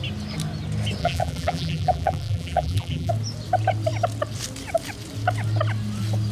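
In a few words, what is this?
chicken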